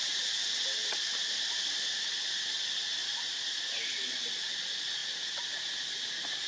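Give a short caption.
Steady high-pitched insect chorus.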